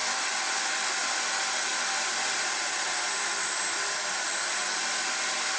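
DeWalt DWE7492 table saw running with its shop-vac dust extraction: a steady hiss with a thin high whine. It fades away at the very end.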